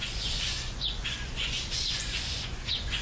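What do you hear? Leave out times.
Many birds chirping and calling, short high calls repeated over and over.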